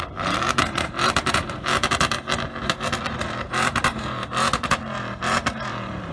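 Audi RS 6 Avant's twin-turbo 4.0 V8 running close-up at the tailpipes, its pitch wavering slightly and dropping near the end. Many rapid, irregular sharp crackles sound over the engine throughout.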